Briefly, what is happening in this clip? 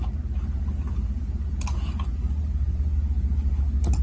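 Sparse keystrokes on a computer keyboard and clicks, over a steady low hum.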